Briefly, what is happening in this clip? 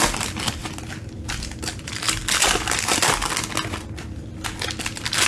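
Trading-card pack wrappers of crinkly foil being torn open and handled, in repeated crackling bursts with sharp clicks.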